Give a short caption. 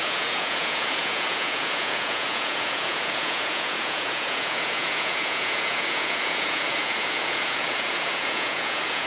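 River water flowing in a steady rush.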